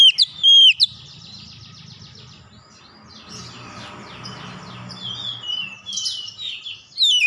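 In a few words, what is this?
magpie-robin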